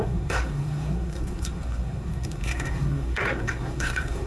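A raw egg being cracked on a glass bowl and broken open: a light tap or two about half a second in, then a louder sharp crack a little after three seconds in, followed by a few smaller clicks.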